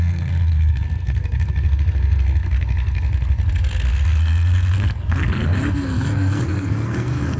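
Several demolition derby car engines running loud, with a steady low rumble. About halfway through they rise in noise, and after that they rev up and down repeatedly.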